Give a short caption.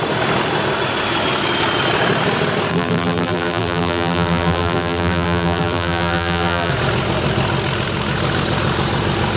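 Class 37 diesel locomotive 37419's English Electric 12CSVT V12 engine working hard under power as it hauls the train away, heard from an open coach window.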